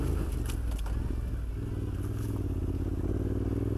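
Yamaha Ténéré 700's 689 cc parallel-twin engine pulling steadily at low revs as the bike climbs a dirt trail. It sounds gentle off the bottom end on its richened 13.2 air-fuel fuelling.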